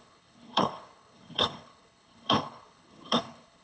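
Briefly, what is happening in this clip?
Wooden six-arm escapement of Baltic birch plywood ticking steadily, each arm of the escape wheel striking the pallets.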